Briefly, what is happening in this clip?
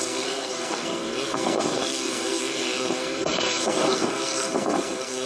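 A train running along the track: a steady engine or motor hum with irregular clunks and knocks from the wheels on the rails.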